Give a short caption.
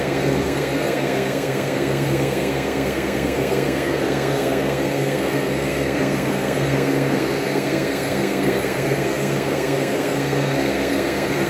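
Saab 340's General Electric CT7 turboprop engines running steadily on the ground during an engine test run: a loud, even propeller drone with a thin high turbine whine above it.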